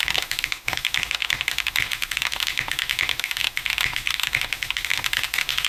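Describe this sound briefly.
Fast, continuous typing on a mechanical keyboard fitted with stock, unlubricated Kineticlabs Hippo linear switches (nylon housings, stainless steel springs): a dense stream of key clacks with a few brief pauses.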